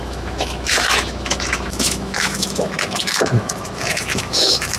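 Irregular clicks, scuffs and rustles of a rider getting onto a bicycle and pushing off, over a faint steady hum.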